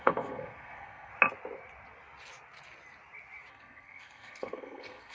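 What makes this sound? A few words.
knock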